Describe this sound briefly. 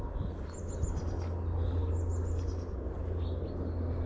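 Songbirds singing.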